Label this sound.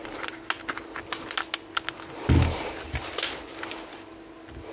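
drill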